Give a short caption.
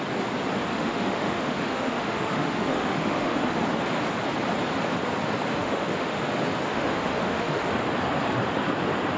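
Rushing, splashing water of a wild-river water slide, heard from a camera riding down the flume in the current: a loud, steady rush of water.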